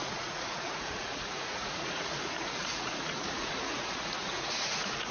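Small brook running, a steady rushing of water. Near the end a brief rustle with a few short clicks.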